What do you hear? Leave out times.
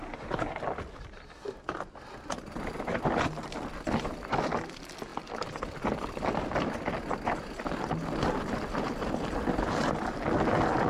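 E-bike ridden over rough ground: tyre noise and frame rattle, full of small knocks and jolts, with wind buffeting the microphone.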